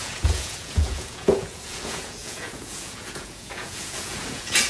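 Footsteps on a hardwood floor: three low thuds about half a second apart, then quieter shuffling with a brief hiss near the end.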